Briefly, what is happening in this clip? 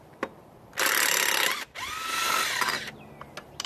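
Cordless impact wrench running in several short bursts, spinning up and down, as it takes the nuts off a mower's wheel hub.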